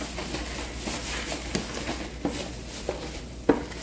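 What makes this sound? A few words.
plastic bag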